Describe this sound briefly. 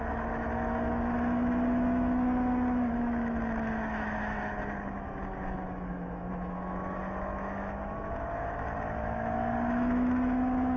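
Sport motorcycle's engine running at speed, its note rising and falling with the throttle and stepping suddenly a few times, over a steady rush of wind.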